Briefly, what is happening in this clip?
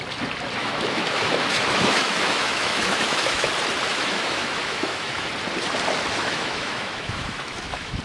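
Small waves breaking and washing up a sandy beach.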